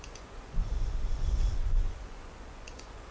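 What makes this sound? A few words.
computer mouse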